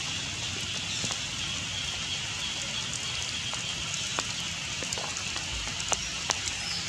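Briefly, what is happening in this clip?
Steady rain falling on forest foliage, with scattered drips and ticks.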